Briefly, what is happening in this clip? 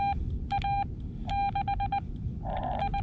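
Xiegu X6100 transceiver sounding Morse code (CW) as a single steady tone keyed into dots and dashes, first a CQ call sent by hand on a paddle.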